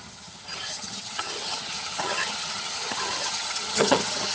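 Hot oil sizzling in an aluminium pressure cooker as wet chopped tomatoes drop onto fried onion, ginger and garlic. The sizzle swells about a second in, with a few light clicks of utensils against the pot.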